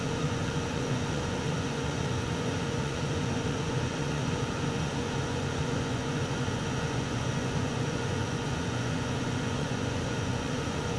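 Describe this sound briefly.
Turboprop airliner in flight heard from inside the cabin beside the engine: a steady drone of propeller and engine with several held, even tones over a rushing hiss, unchanging throughout.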